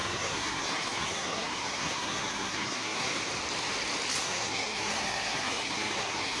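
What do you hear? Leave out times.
Steady rushing of a river flowing past the bank.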